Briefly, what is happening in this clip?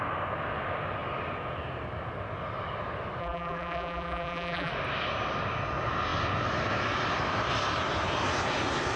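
An Airbus A320-231's twin IAE V2500 turbofans on final approach to land: a jet whine and rumble growing steadily louder as the airliner nears.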